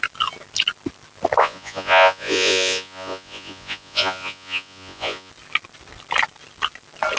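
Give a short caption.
Close-up eating sounds: a person chewing mini meatballs and egg in spicy broth, soft wet mouth clicks scattered throughout.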